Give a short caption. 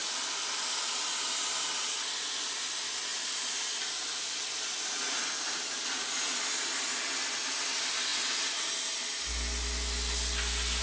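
CNC plasma cutter cutting a plate out of thicker steel sheet.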